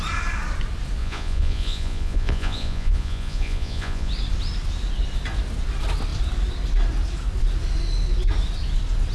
garden, Chishakuin temple, Kyoto - rain, drops, crow, steps, murmur of people
gardens sonority
veranda, wooden floor, steps